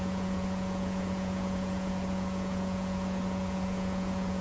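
Flour-dredged rabbit pieces sizzling steadily in hot canola oil in a skillet, an even hiss with no splashes or pops, under a steady electrical hum.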